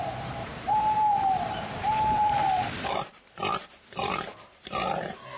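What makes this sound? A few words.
guineafowl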